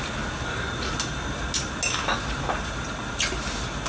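A few faint, scattered clinks of a metal spoon against dishes over quiet kitchen room tone, about five light ticks spread across the few seconds.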